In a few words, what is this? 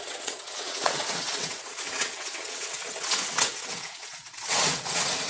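plastic packet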